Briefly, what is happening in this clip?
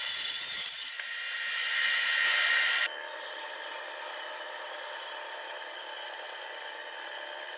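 Bandsaw cutting an axe-handle shape out of a wooden blank.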